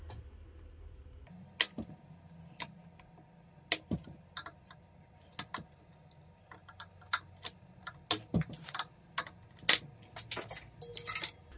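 Irregular sharp clicks and light metallic taps from hand tools and a brake cable being handled against a bicycle frame, with a quick run of clicks near the end.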